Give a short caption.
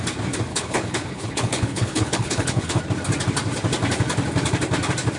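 Front-loading washing machine on a spin cycle with a heavy, unbalanced load, the drum banging rapidly and the cabinet rattling over the hum of the motor.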